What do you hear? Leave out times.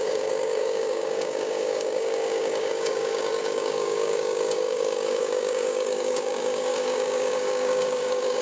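Small electric motor of an Arduino-driven cigarette-tube feeder running with a steady hum.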